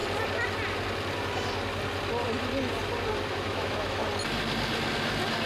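Diesel engine of a lorry-mounted crane truck running steadily, a low hum, with voices faintly behind it. The hum shifts abruptly about four seconds in.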